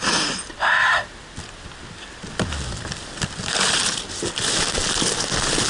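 Irregular close rustling and light crackling, with a short louder rustle about a second in and a run of small crackles in the second half.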